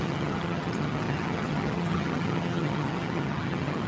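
Steady background hum and hiss, unchanging throughout, with a low drone underneath.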